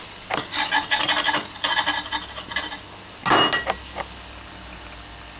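Rubbing and scraping on a floured pastry board as the pasty is trimmed and handled, in short scratchy bursts, with a louder knock about three and a half seconds in. Then only faint room tone.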